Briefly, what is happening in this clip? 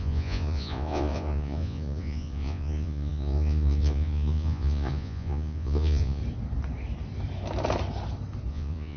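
Soft rustling and scattered light clicks of gloved hands working Burro's Tail cuttings into gritty perlite potting mix, over a steady low rumble.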